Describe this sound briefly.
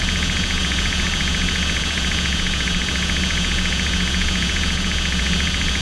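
Aircraft engines and propellers droning steadily, heard from inside the cockpit: a constant low hum under a wide hiss, with no change in pitch.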